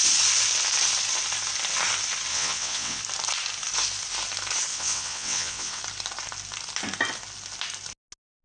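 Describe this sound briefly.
Rohu fish roe cakes sizzling in hot oil in an iron kadai, with scattered crackles.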